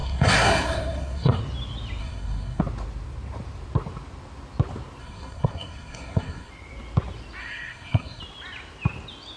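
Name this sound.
basketball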